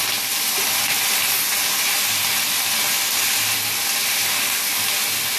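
Paneer cubes, onion and capsicum frying in hot oil in a stainless steel pan, a steady sizzle, with light stirring by a silicone spatula.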